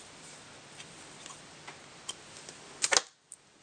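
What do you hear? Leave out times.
Small clicks and soft rustles of hands handling arctic fox hair and fly-tying tools at the vise.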